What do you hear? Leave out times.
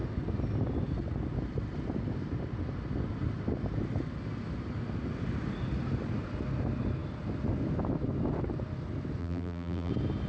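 Ride-along on a motorcycle in city traffic: steady engine and wind rumble.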